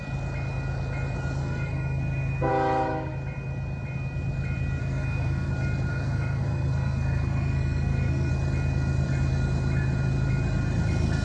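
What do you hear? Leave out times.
A GE ES44AC locomotive's GEVO diesel engine runs at full throttle (notch 8) as the slow freight train draws nearer, its drone steadily growing louder.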